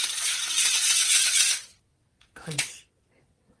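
Battery-powered string retractor of a NECA 1989 Batman grapnel launcher replica reeling its string back in with a rattling, clicking whir that stops about two seconds in. The retraction runs rough, not smooth.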